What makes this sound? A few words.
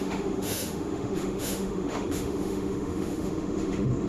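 broom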